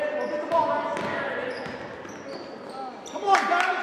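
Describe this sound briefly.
Spectators shouting and cheering in a gym, with a basketball bouncing on the hardwood floor.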